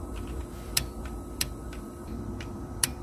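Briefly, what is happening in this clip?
Socket ratchet clicking while the water pump bolts are tightened down.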